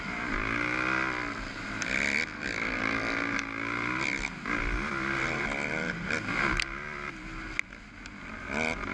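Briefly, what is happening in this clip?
A 450cc four-stroke single-cylinder race quad's engine heard up close, revving hard and shifting, its pitch climbing and dropping again and again. Sharp knocks are scattered through it.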